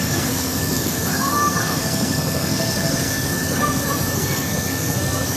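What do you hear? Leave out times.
Helicopter engine and rotor noise inside the cabin: a steady drone with a thin, steady high whine over it.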